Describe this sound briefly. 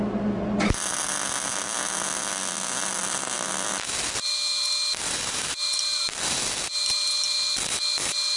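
MIG welder arc crackling as a steel pipe is welded to square steel tubing. It comes in several runs with pauses, ending in a string of short stop-start bursts like tack welds.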